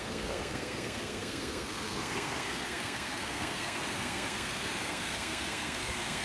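Waterfall: the steady rush of water falling down a rock face, an even noise that grows a little fuller about one and a half seconds in.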